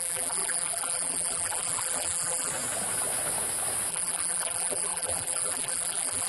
TaoMi Li., 青蛙阿婆的家 Puli Township - Sound of insects
Bird calls, Crowing sounds, The sound of water streams, Sound of insects
Zoom H2n MS+XY
Puli Township, 桃米巷11-3號